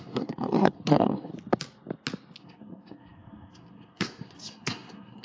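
A basketball bouncing on a concrete driveway as it is dribbled: sharp thuds at uneven intervals, the heaviest in the first second or so.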